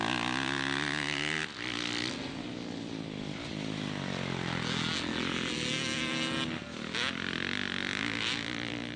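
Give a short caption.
Motocross bikes revving hard and easing off, the engine pitch rising and falling with each burst of throttle.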